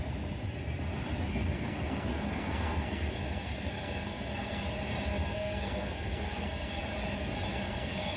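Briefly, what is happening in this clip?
Freight cars of a CSX train (covered hoppers, an autorack, tank cars) rolling past at speed: a steady rumble and rattle of steel wheels on the rails, with faint high tones running over it.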